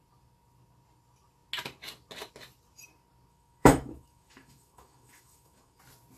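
A glass olive oil bottle handled over a ceramic plate: a quick run of light clicks and taps about one and a half seconds in, then one sharp knock about three and a half seconds in, the loudest sound, as the bottle is set down. Faint ticks and rubs follow.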